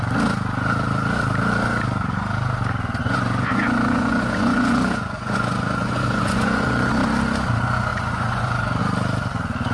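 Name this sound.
dirt bike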